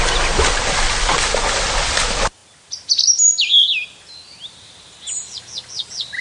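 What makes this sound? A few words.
motorcycle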